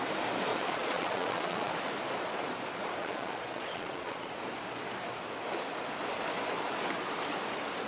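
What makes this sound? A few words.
waves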